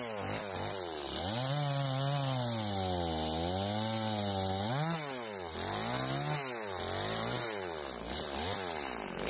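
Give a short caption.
Two-stroke STIHL MS180 chainsaw, running a replacement aftermarket engine, cutting through a log.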